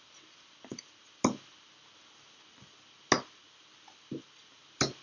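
Small cards being dealt from a deck and laid down on a table: about five short, sharp taps and clicks, a second or so apart.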